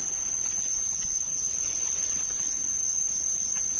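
Insects droning steadily in a single high-pitched band, unbroken throughout.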